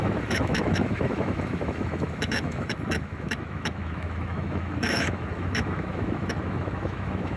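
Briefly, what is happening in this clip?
Car on the road: steady road and wind noise.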